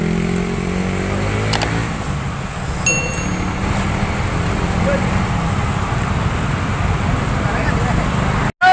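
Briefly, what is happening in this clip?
Vehicle engines labouring up a steep climb.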